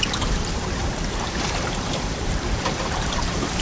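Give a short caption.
Wind blowing across the microphone, with water lapping against the hull of a small boat.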